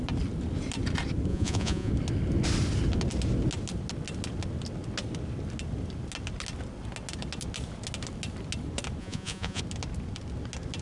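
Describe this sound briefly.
Wood campfire crackling, with many sharp pops and snaps throughout.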